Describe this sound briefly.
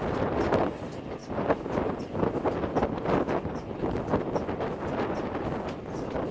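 LNER A4 Pacific steam locomotive 60009 running along the line, heard from beside its cab, a steady rush of noise broken by irregular clatter from the wheels and track.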